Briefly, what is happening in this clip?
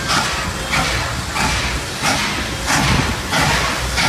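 Norfolk & Western steam locomotive working a passenger train.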